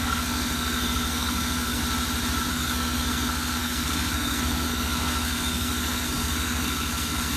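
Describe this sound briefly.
Vertical band sawmill running steadily while a bark-covered log is fed through the blade: a constant mechanical drone with several steady tones over a hiss, holding the same level throughout.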